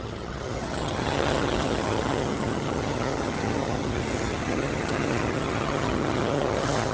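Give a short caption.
Ocean surf washing and surging against rocks, a steady rushing noise, with wind buffeting the microphone.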